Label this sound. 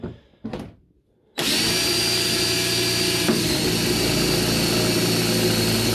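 cordless drill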